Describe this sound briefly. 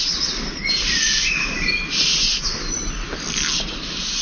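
Several songbirds singing and calling, short whistled notes and trills, over a steady outdoor background hiss.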